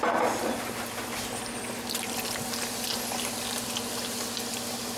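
Beer-and-stock braising liquid bubbling around short ribs in a skillet, a steady simmer with scattered crackles and a few light clicks. A brief loud clatter comes at the very start.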